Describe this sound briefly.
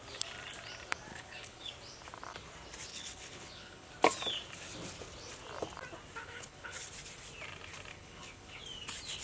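Chickens clucking and small birds chirping in short calls, with a few sharp clicks.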